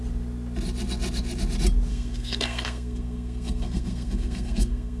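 Quick scratchy rubbing strokes of a small brush scrubbing a circuit board, in two bouts, over a steady low hum.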